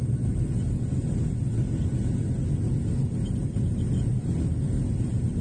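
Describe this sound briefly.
Airliner's jet engines and airflow heard inside the passenger cabin during the climb after takeoff: a loud, steady low noise.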